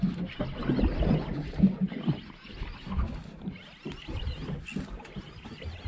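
Fishing reel being worked by hand, with irregular rustling and small clicking handling noise.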